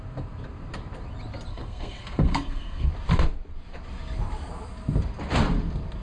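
Footsteps on a wooden deck: a few short thumps over a low rumble, the loudest about three seconds in.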